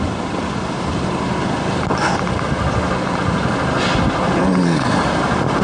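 Volkswagen Golf rear passenger door being opened: a sharp click of the latch releasing about one and a half seconds in, then a louder stretch with a short falling creak and rustle as the door swings out, and a lighter click near the end. A steady low hum runs underneath.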